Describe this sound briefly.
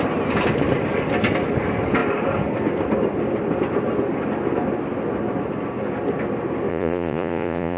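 Steady rumble and clatter of a moving train heard from aboard a riding car, its wheels running on the track.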